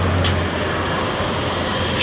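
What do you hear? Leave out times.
Steady rushing hiss and low rumble of the river flowing past the bank, with a few short rustles and scrapes as coir erosion-control fabric is handled over the soil.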